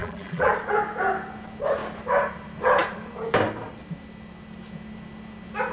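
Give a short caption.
Dog barking in two runs of short barks.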